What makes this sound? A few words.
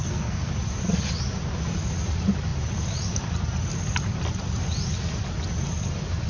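animal call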